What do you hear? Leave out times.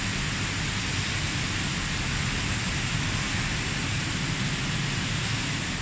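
Rain falling in a steady hiss, with a low rumble underneath.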